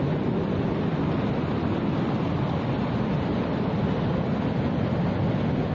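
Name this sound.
stream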